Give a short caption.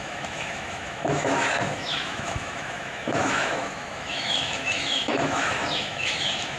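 A spoon stirring and scraping around a pan of boiling coconut-water and sugar syrup.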